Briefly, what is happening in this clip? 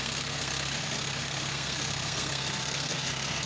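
Tractor diesel engine running steadily under load while it drives a rotavator tilling soil.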